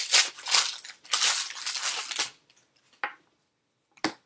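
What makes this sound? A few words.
card pack wrapper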